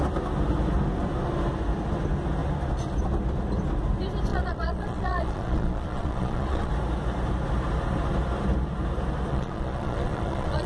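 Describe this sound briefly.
Vehicle engine and road noise heard from inside the cab while driving in rain: a steady low rumble with a hiss.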